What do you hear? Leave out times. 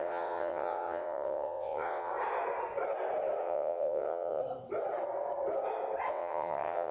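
Many shelter dogs barking and howling at once in a concrete kennel block, a continuous overlapping din with no pauses.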